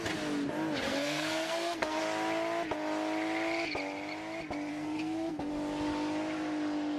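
Car doing a burnout with its tires squealing. The engine is held at high revs, its pitch creeping up and dropping back sharply about once a second.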